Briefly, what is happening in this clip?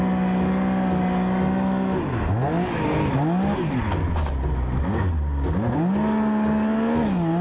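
Snowmobile engine running hard in deep snow.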